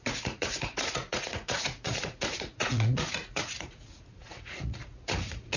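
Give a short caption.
A deck of oracle cards shuffled by hand: quick, irregular clicks and flutters of card against card.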